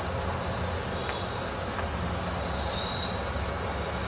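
Steady high-pitched insect chirring, crickets by its sound, over a low steady background hum.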